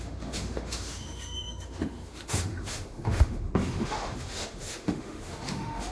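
Knocks, clatter and shuffling as plastic pet carriers are carried out of an elevator and set down on a carpeted floor, with a string of short thuds.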